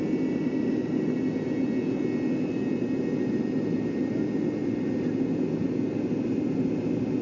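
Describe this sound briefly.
Cabin noise from the MD-83's rear-mounted Pratt & Whitney JT8D turbofans at taxi thrust: a steady low rumble under a high engine whine.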